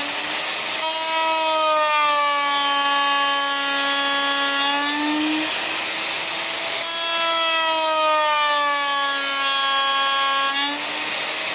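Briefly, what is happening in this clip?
Electric router with a bearing-guided flush trim cutter running and cutting tulipwood (yellow poplar): a steady high motor whine over the rasp of the cut, its pitch sagging several times as the cutter bites into the wood and recovering as it eases off.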